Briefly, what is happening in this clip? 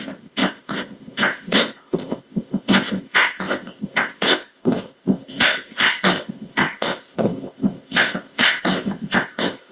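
Kitchen knife cutting small round green eggplants on a wooden cutting board: a quick, irregular run of sharp knocks as the blade goes through each eggplant and hits the board.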